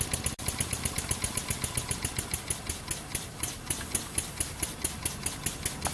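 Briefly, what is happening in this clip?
Stirlingkit RW-BL1K single-cylinder model steam engine chugging over steadily at low speed, an even run of short exhaust beats.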